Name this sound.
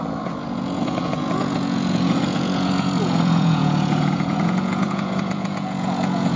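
motorcycle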